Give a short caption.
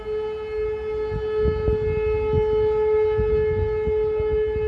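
Austrian civil-defence siren sounding the 'Warnung' signal: a single steady tone held without rise or fall, the three-minute continuous tone that warns the public of approaching danger.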